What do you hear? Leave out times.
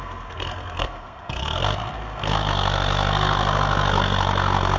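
Belarus 510 tractor's four-cylinder diesel engine working hard under load, hauling a fully loaded earth trolley.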